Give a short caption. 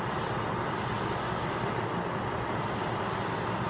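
Heavy diesel engines of a Cat 6015B hydraulic mining shovel and Cat 777 haul trucks running steadily under load during loading, a loud continuous drone.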